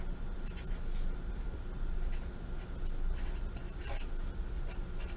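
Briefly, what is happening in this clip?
Black felt-tip marker writing on paper: short strokes of the tip on the paper in quick, irregular succession, letter by letter.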